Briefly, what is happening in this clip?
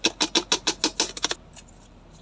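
Handling noise: a quick run of about a dozen light clicks.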